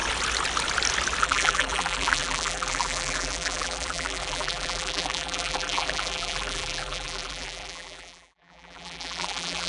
南雅奇岩, Ruifang District, New Taipei City - Stream water sound